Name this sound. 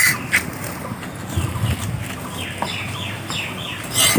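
chicken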